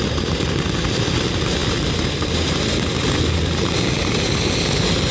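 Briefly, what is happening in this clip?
Ground fountain firework spraying sparks: a steady rushing hiss peppered with many small crackles.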